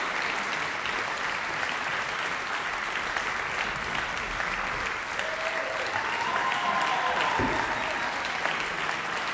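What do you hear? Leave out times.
Large audience applauding steadily, a dense, even clapping that keeps going without a break.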